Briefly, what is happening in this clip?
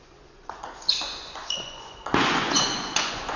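Table tennis rally.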